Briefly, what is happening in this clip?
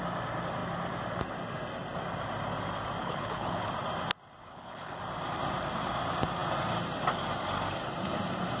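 DAF XF 460 tractor unit's six-cylinder diesel engine running steadily as the truck drives slowly around at low speed.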